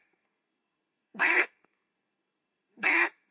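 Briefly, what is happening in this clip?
Single quacks blown on an Echo Timber wooden duck call.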